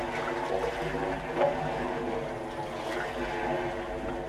Glass Tubes on the Peipsi shore: Estonia
Estonia